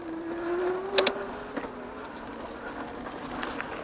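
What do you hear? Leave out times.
An e-bike's electric motor whining.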